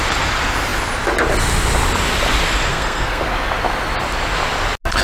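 Steady outdoor background noise with a low rumble and hiss, broken by a brief dropout at a cut about four and a half seconds in.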